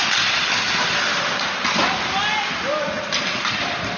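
Ice hockey rink game sound: a steady hiss of play on the ice, with indistinct shouted voices and a few sharp knocks of sticks and puck, the loudest about two seconds in.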